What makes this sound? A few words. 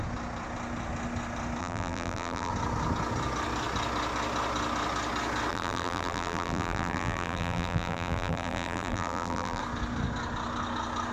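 truck engine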